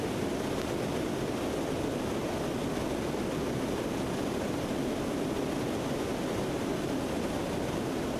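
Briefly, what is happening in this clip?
Steady in-flight noise of a Lockheed C-130 Hercules heard from on board: its four turboprop engines and propellers running, mixed with a rush of air, unchanging throughout.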